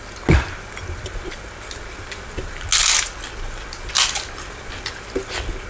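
A sharp knock as a steel drinking tumbler is set down on the table. Then come two crisp crunches, about two and a half and three and a half seconds in, as a papad is bitten.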